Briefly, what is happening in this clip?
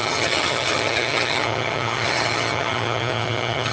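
Wood lathe running with a steady low hum while a hand-held metal tool scrapes against the spinning wooden spindle, a rough rasping that swells and fades.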